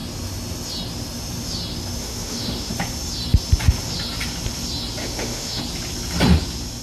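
Outdoor ambience with small birds chirping repeatedly in high, short calls. Two sharp low thumps come close together in the middle, and a brief whoosh comes near the end.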